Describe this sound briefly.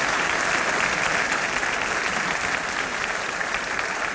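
Audience applauding, even and sustained.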